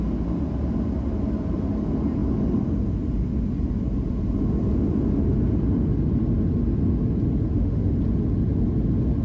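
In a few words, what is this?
jet engine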